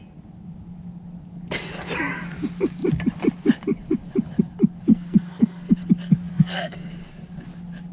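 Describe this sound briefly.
A young woman bursting into hearty laughter.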